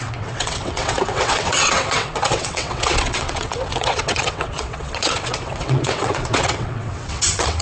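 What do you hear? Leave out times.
Irregular clicks and knocks of tableware being handled on a wooden tray: a spoon wrapped in a paper napkin and a bowl are set down.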